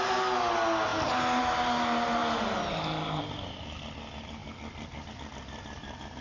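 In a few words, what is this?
race car engine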